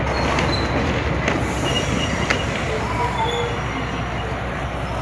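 Heritage train running along the track, heard from the moving train: a steady rumble of wheels on rails with a few sharp clicks and brief faint squeals.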